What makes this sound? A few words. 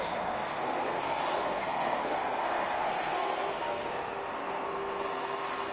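train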